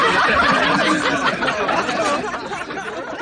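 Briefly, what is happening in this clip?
A group of people laughing together at a joke.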